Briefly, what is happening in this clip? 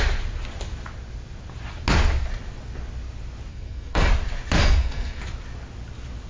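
A heavy punching bag being punched and kicked hard.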